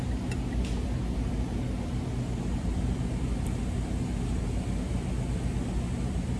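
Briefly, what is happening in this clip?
Steady low hum of room background noise.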